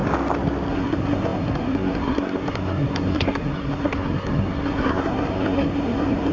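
Infiniti G37's 3.7-litre V6 idling with a steady hum, the car parked with its door open.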